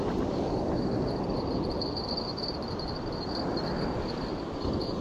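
Steady rush of surf and wind buffeting the microphone, with a thin, continuous high chirring of insects over it.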